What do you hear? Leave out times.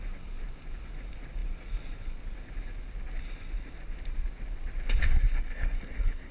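Wind buffeting the microphone of a camera riding on a moving bicycle, over the rumble of tyres on asphalt.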